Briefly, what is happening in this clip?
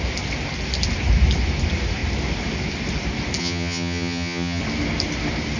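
Heavy rain falling steadily on a street and lawns, a constant hiss with scattered sharp drip and splash ticks.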